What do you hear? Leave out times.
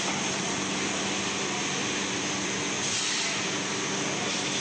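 Egg tray pulp-moulding line running.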